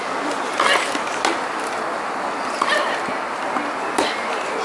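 Tennis ball struck by rackets in a serve-and-rally exchange: four sharp hits about a second and a half apart, over a steady outdoor background hum.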